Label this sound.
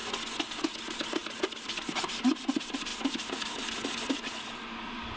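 scouring pad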